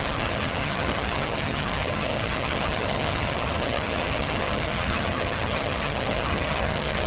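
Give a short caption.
River water flowing, a steady, even rushing with no breaks.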